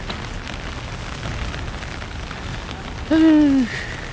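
Light rain falling steadily on an umbrella overhead and on the wet street, with scattered drop ticks. A little over three seconds in, a person makes one short voiced sound that falls in pitch, louder than the rain.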